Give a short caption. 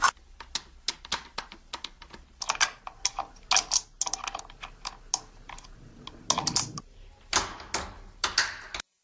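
A long run of irregular sharp clicks and taps.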